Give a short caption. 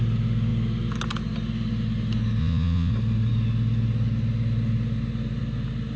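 1993 Suzuki DR250's single-cylinder four-stroke engine idling steadily while the freshly adjusted clutch cable is tested at the lever.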